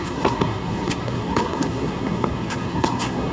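Tennis rally on a hard court: sharp pops of the ball striking racket strings and bouncing on the court, three loud ones roughly a second or more apart, with fainter ticks between them.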